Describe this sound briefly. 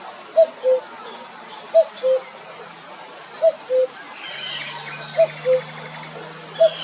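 Male common cuckoo calling its two-note "cuck-oo".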